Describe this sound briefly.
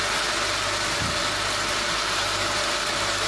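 Wooden spoon stirring frozen diced vegetables in a steel stockpot.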